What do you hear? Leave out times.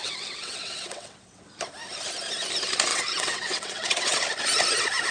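Toy-grade RC truck's electric motor and gears whining, rising and falling in pitch as it speeds up and slows, mixed with the noise of its tyres scrabbling over rocks and dirt. The sound stops briefly a few times as the truck pauses.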